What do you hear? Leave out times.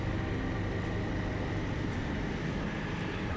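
Motorcycle engine running steadily as the bike rides along, heard from the rider's own machine together with road and air noise.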